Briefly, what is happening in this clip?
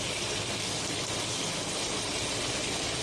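Sliced onions, tomatoes and ginger sizzling steadily in hot mustard oil in a frying pan while being stirred with a metal spatula.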